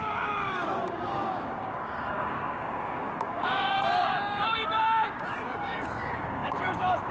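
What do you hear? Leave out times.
Players shouting calls across an ultimate frisbee field.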